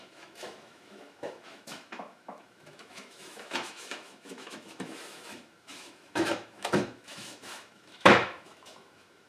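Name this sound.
power saw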